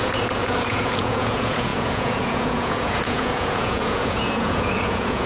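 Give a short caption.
Honeybees humming over an open hive: a steady drone from the colony on the exposed frames.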